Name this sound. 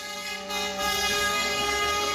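truck horn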